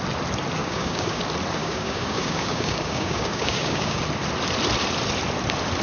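Wind across a choppy lake: a steady rushing hiss of wind and water, with an uneven low rumble of wind buffeting the microphone.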